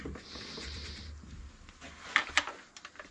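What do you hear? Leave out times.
Cordless drill-driver running in several short whirring bursts on a two-stroke brush cutter's carburetor mounting screws.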